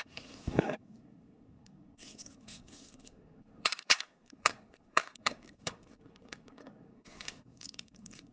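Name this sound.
candy wrapper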